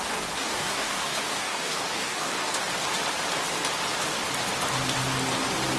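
Steady rain falling, a dense even hiss with faint drop ticks. A low steady hum of several tones comes in about four and a half seconds in.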